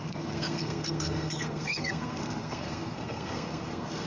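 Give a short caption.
A squeaky ball toy squeaking as a pitbull puppy chews and squeezes it in its jaws.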